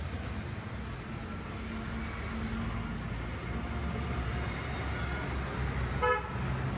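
Road traffic rumbling by, with one short, loud vehicle horn toot about two-thirds of the way through.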